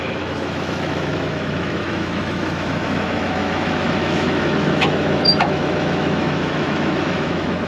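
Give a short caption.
Vehicle engine running steadily, with a few sharp clicks and knocks over it.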